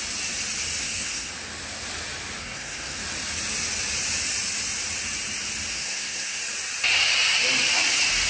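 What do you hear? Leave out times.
High-pressure foam lance spraying snow foam onto a van.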